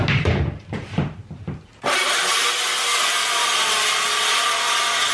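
Ryobi 18V One+ cordless circular saw cutting through a sheet of OSB, a steady, loud cut that starts about two seconds in. Before it there are a few knocks as the board is handled.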